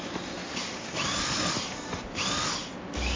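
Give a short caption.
Corded electric drill boring into pine seat slats in three short runs, each spinning up to a high whine and winding down again.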